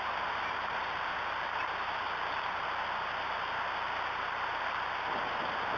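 Steady rain falling on leaves and the stick nest: an even hiss.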